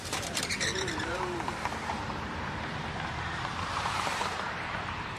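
Street traffic with car and motorcycle engines running, and voices. It opens with a sharp crack and about a second of clattering, with a brighter rushing swell about four seconds in.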